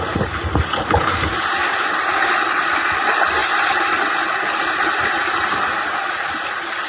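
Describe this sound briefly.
Water rushing and splashing along a sea kayak's hull as it surfs through waves, with sharper splashes from paddle strokes now and then.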